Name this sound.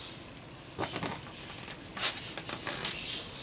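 plastic packaging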